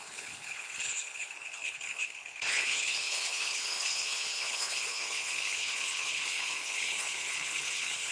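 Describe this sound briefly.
Angle grinder with a small-diameter Suhner cutoff disc, run at its highest speed, cutting the gates off a cast muller plow: a steady high grinding hiss.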